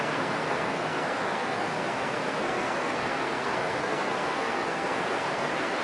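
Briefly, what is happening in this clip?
Steady rain, a constant even hiss that does not change.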